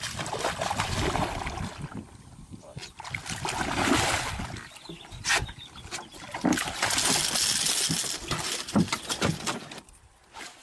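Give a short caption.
A hooked toman (giant snakehead) thrashing and splashing at the water's surface beside the boat, in several spells.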